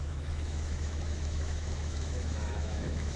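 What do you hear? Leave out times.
Game-fishing boat's engine running at slow speed with a steady low drone, over rushing and splashing water from a striped marlin being swum alongside the hull to revive it before release.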